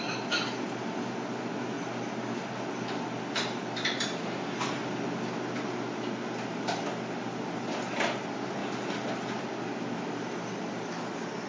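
Steady low machine hum of restaurant room tone, with a few light clinks and taps of tableware. The first clink comes about a tenth of a second in and rings briefly. Others are scattered through the middle.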